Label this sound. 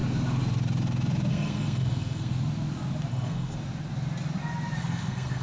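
traffic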